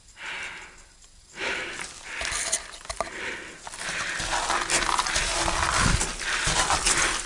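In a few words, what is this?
breathing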